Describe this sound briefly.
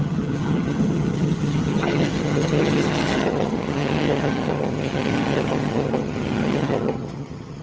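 Izuhakone Railway 3000 series electric train approaching and passing.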